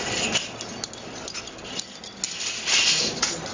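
Automatic packing-clip machine running, with rapid, irregular metallic clicking and clinking and a denser clatter about two and a half seconds in.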